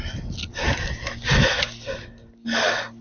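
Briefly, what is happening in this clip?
Hard breathing of a climber working a steep overhanging route.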